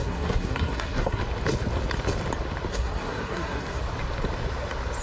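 Footsteps crunching through dry fallen leaves at a walking pace, with a low rumble of wind on the microphone.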